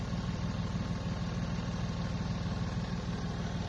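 Webasto Thermo Top V fuel-burning parking heater running after its service, its exhaust giving a steady, fast-pulsing drone.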